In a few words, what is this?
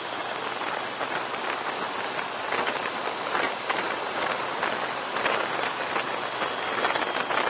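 wind noise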